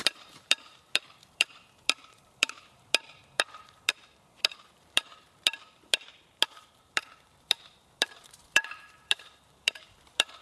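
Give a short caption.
Homemade wooden pickaxe striking and chipping ice on an asphalt driveway.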